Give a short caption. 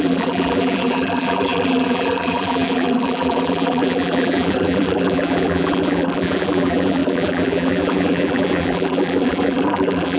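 Freight cars of a CN manifest train rolling past at close range: hoppers, tank cars and lumber-loaded centerbeam flatcars. Steel wheels on rail make a steady loud rumble and clatter over the joints, with faint high ringing tones above it.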